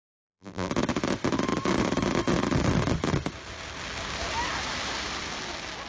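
Fireworks crackling: a dense run of loud sharp cracks and pops starting about half a second in and lasting about three seconds, then a steady crackling hiss that slowly fades.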